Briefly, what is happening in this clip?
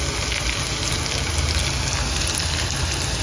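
Whole prawns frying in butter and garlic in a pan: a steady sizzle with small crackles scattered through it.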